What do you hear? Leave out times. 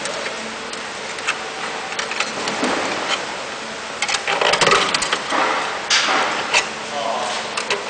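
Thick steel tie wire being pulled through and twisted tight to lash an engine to a wooden pallet: irregular clicks, taps and scraping.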